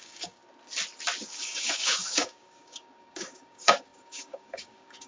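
Plastic packaging being handled and unwrapped: crinkling and rustling, loudest for about a second starting just past a second in, among light taps and clicks, with one sharp knock about four seconds in.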